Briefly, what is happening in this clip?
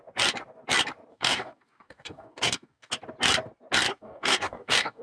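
Hand ratcheting die stock cutting a thread on a brass tube held in a vise.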